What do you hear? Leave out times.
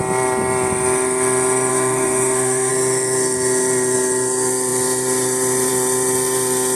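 Outboard motor of a small boat running steadily at speed, its pitch holding level.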